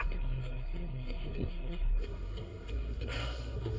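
A car driving, with a steady low road-and-engine rumble.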